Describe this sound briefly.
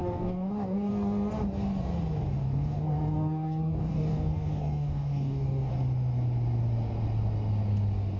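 Honda Civic hatchback's four-cylinder engine heard from inside the cabin on track.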